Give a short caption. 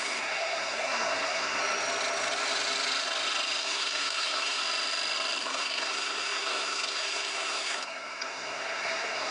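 Spinning wood being cut with a high-speed steel turning tool on a DeWalt radial arm saw's lathe attachment: a steady scraping over the saw motor's steady hum.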